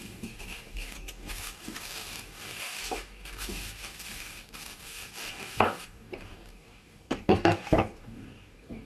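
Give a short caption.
Plastic cling film crinkling and rustling as it is pulled off the roll, cut and pressed into a ceramic bowl to line it.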